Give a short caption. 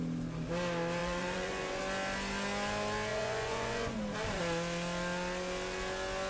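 Spec Miata race car's four-cylinder engine heard from inside the cockpit, revving hard under full throttle and climbing in pitch.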